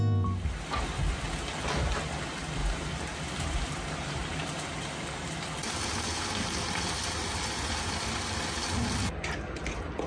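Bacon and hash browns frying in a skillet, a steady sizzle with a few light clicks. Near the end the sizzle cuts off and is followed by a few clicks.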